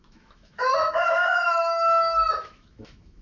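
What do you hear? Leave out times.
Rooster crowing over and over.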